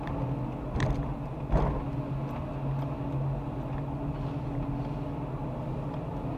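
Car engine running steadily at low speed as the car rolls along, heard from inside the cabin, with two short knocks about a half and one and a half seconds in, the second louder.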